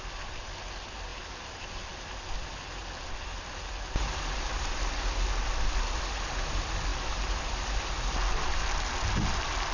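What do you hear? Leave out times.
Sugar-and-water syrup in a nonstick frying pan coming to the boil.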